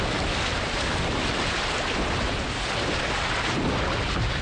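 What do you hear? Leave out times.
Wind buffeting the microphone over the rush and splash of water along the hull and outrigger floats of a Hobie Tandem Island sailing kayak under sail.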